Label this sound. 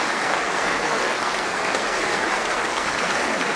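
audience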